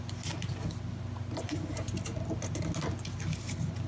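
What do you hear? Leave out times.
A sheet of origami paper being folded and creased by hand.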